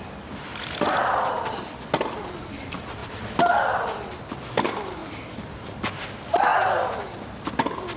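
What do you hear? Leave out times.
A tennis rally on clay.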